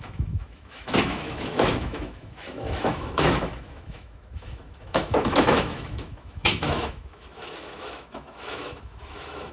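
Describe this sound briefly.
Wooden siding being pried off a house wall: repeated, irregular creaks, scrapes and knocks of boards and nails pulling loose.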